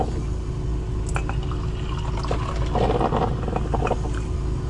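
Coffee poured from a Mr. Coffee glass carafe into a ceramic mug, with light clinks of glass and mug and a sharp clink near the end, over a steady low hum.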